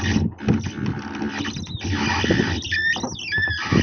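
Hand-hauled dinghy hoist squeaking as the inflatable dinghy is pulled up by its halyard. A few short, high, gliding squeaks come in the last second or so.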